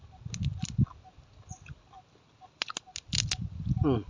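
Cracking and crunching of a rice-field crab's shell as it is broken apart by hand: a few sharp cracks about a second in, then a louder burst of cracks near the end.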